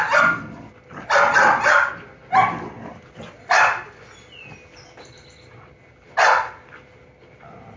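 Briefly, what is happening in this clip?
Large black dog barking in short, loud bursts while tugging on a toy, with several bursts at a time and pauses between them: excited play barking.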